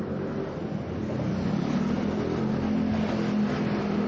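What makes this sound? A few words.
vehicle engine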